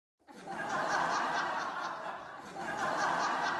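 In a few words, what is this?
laughter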